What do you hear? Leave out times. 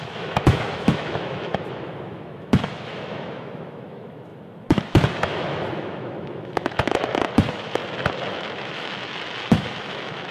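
Aerial fireworks shells bursting.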